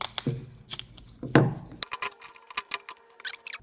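A taped-down stencil being peeled off and pulled up over the nail heads of a small string-art board: crinkling and a series of short, sharp clicks, the loudest about one and a half seconds in.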